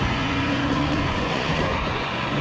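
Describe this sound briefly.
Dirt bike engine being ridden, its pitch rising and falling over and over as the throttle is opened and closed.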